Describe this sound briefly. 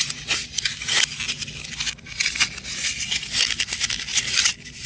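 Foam-board 3D puzzle pieces being handled and pushed together: irregular sharp clicks and rustling scrapes as tabs are slotted into place.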